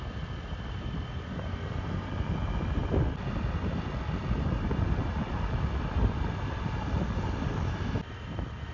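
A moving vehicle's steady road and engine rumble, with wind noise on the microphone. The sound shifts abruptly about three seconds in and again near the end.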